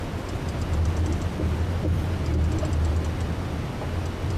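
Big-game trolling reel ticking in quick runs as line is cranked in during a tuna fight, over a steady low rumble.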